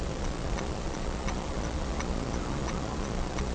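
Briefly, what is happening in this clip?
Car's turn-signal indicator clicking at an even, steady rate while the car waits at a red light, over a low steady hum.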